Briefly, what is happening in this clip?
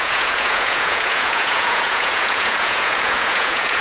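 Concert-hall audience breaking into applause.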